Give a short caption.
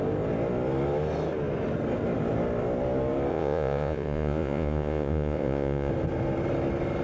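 Kawasaki Ninja 150 RR two-stroke single-cylinder engine running at a steady pitch while riding.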